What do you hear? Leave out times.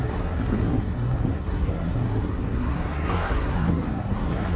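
Car driving along the road: steady low wind-on-microphone rumble and road noise.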